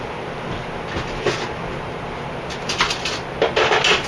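A few sharp knocks and clinks as a fork is fetched from a kitchen drawer: one faint click about one and a half seconds in, then a quick cluster near the end.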